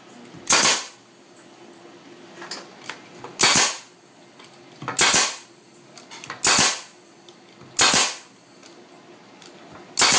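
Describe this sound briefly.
Pneumatic staple gun driving staples into the ends of wooden beehive frame bottom bars.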